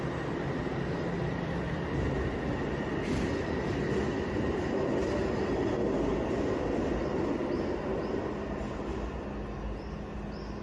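An Odakyu 3000-series electric commuter train pulls out of an underground platform and runs off into the tunnel. Its running noise builds to a peak about halfway through and then fades, with a sharp click about three seconds in and a few short wheel squeals near the end.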